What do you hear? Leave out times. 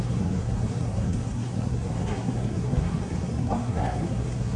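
Steady low rumble of background noise, with faint murmuring voices and a few soft clicks.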